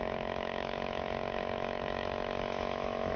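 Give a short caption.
Modified GX160 single-cylinder four-stroke minibike engine running at high, steady revs at speed.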